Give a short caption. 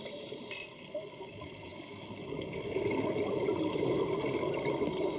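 A scuba diver's breathing heard underwater.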